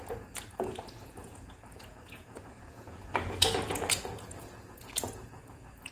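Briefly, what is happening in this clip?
Spoon stirring a thick, simmering tomato stew in a metal pot.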